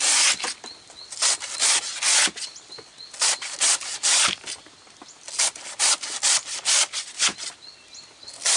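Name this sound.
hand tool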